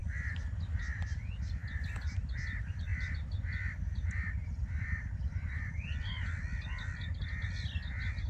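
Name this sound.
bird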